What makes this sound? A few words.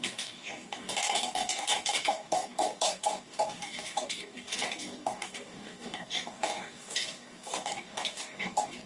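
spatula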